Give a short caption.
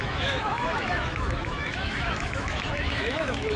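Many overlapping voices of spectators and young players calling and shouting across an open field, none clear, over a steady low rumble.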